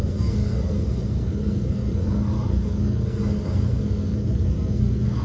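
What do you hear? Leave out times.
Steady low rumble with a constant low hum, and a few faint, slow breaths over it.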